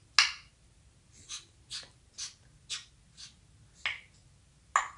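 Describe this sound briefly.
African grey parrot imitating a dog sniffing: a series of short, sharp sniffs, coming in quick runs of three to five with brief pauses between.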